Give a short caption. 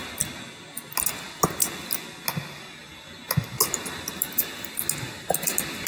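Computer keyboard keys tapped in quick, irregular runs of clicks, with the odd mouse click among them.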